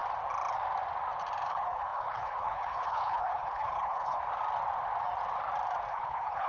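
A large roosting flock of sandhill cranes calling together, a dense rolling chorus with single louder calls standing out about once a second.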